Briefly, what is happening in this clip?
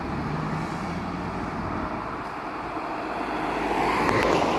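Road traffic: a car passes.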